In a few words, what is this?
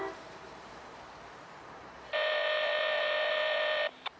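train horn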